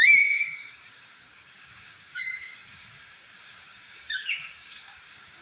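Black-capped lory giving three high-pitched whistled calls about two seconds apart; the first call sweeps up and is held, and is the loudest and longest, and the last is a quick double note.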